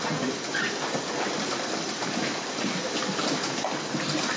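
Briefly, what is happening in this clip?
Fattening pigs nosing and rooting at a stainless-steel pellet dispenser over a trough: irregular clatter and knocks of snouts on metal over a steady hiss of barn noise.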